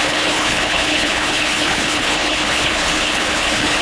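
Skin-on chicken thighs frying in hot oil in a nonstick pan, sizzling steadily, with a faint steady hum underneath.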